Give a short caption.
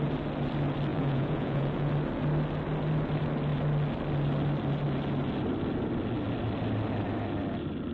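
Motorcycle engine running while riding slowly over rough streets, heard from a bike-mounted camera.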